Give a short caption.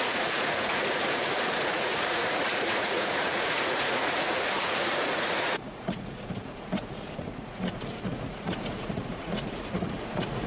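Heavy hail and rain falling.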